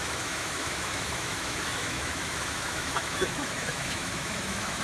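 Steady rushing of flowing water from the pool, with two faint taps a little past the middle.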